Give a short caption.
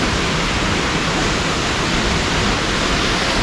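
Steady, even rushing of a tall waterfall, the Ouzoud Falls' water crashing down.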